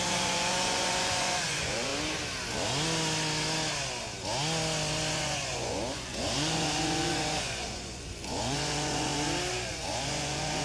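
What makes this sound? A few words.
chainsaw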